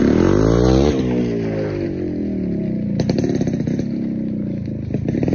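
A 1989 Yamaha RX100's two-stroke single-cylinder engine revs up, drops sharply a little over half a second in as the bike pulls away, then runs on as it rides off, with a few sharp pops about halfway through.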